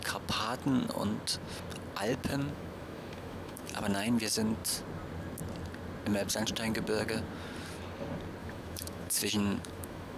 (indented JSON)
{
  "title": "on the train 01814 Bad Schandau, Deutschland - Bahnimpressionen",
  "date": "2012-11-17 20:08:00",
  "description": "i started my own little 2nd Law World Tour from MUSE. chapter one VIENNA 19NOV 2012: On the train from berlin to vienna. at the end of germany...(pcm recorder olympus ls5)",
  "latitude": "50.91",
  "longitude": "14.17",
  "altitude": "132",
  "timezone": "Europe/Berlin"
}